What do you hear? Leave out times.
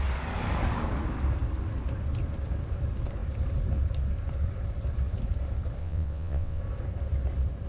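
Wind buffeting the microphone as a steady low rumble while on the move outdoors.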